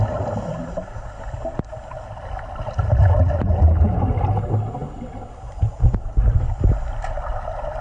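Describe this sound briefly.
Water noise recorded underwater.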